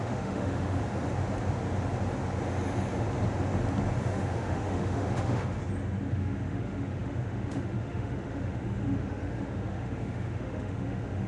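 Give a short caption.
Amtrak Coast Starlight passenger train running along the track: a steady, even rumble of wheels and cars.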